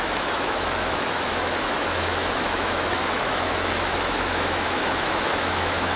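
Candy flow wrap packaging machine and its feed conveyor running: a steady, even mechanical noise with a low hum underneath.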